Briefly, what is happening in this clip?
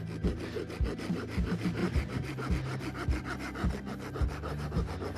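Small handsaw sawing through a straight stick of firewood in steady back-and-forth strokes, cutting it to length for a tent peg.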